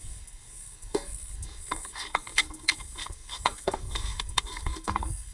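Metal tin of black powder handled and set down on a rusty steel frame: a quick run of small metallic clinks and scrapes, some briefly ringing, over a low rumble.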